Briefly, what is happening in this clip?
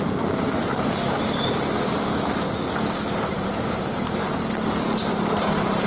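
MSRTC bus engine running at low speed through a tight hairpin U-turn.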